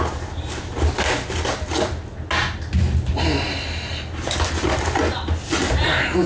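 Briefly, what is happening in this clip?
Low, indistinct voices in a small room, with scattered light clicks and knocks.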